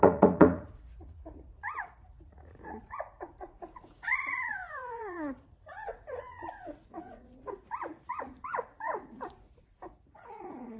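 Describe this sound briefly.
A 16-day-old Labrador puppy whining and whimpering: many short cries that fall in pitch, coming in runs with short pauses between them.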